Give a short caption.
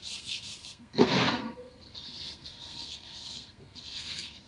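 Baking soda being crumbled and rubbed between the fingers: a dry, crunchy rustle in quick repeated strokes.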